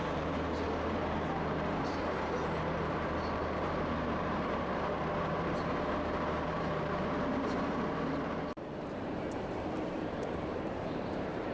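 Railway-station concourse ambience: a steady low hum under a continuous wash of noise and background voices. About eight and a half seconds in, the hum cuts off abruptly and the ambience changes.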